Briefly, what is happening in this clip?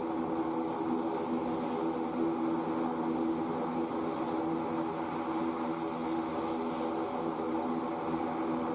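Twin turboprop engines and propellers of an ATR 72-600 running steadily, a droning hum with several held tones and no change in pitch.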